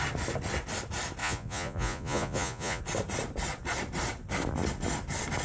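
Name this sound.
aerosol spray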